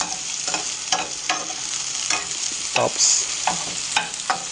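Sliced onion, scallion and garlic sizzling in hot oil as they are sautéed, with a steady hiss, while a metal spoon stirs them, scraping and tapping against the pan every so often.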